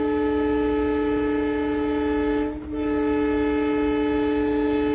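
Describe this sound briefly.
Cab of an EMD GT46PAC (WDP4) diesel-electric locomotive running at speed: a steady low rumble of its 16-cylinder 710 diesel engine and the running gear.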